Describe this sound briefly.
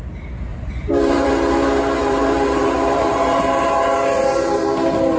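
Diesel freight locomotives' multi-note air horns blowing long blasts.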